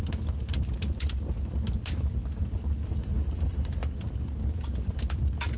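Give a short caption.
Wood fire crackling in a fireplace: irregular sharp pops and snaps over a low steady rumble.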